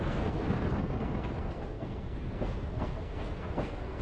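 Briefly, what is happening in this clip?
MEMU electric multiple-unit train running at speed, heard from an open window or door: a loud, steady rumble of wheels and carriage.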